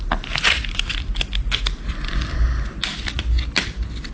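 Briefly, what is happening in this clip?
Thin clear plastic blister tray crinkling and crackling as fingers work soft plastic shad lures out of it.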